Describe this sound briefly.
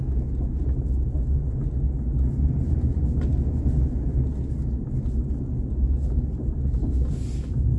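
Car driving: a steady low rumble of engine and tyre noise.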